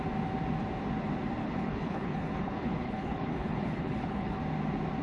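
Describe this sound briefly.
Running noise of Tobu train set 9152 on the subway, heard from inside the car, with the whine of its GTO-VVVF traction inverter over a steady rumble and hum.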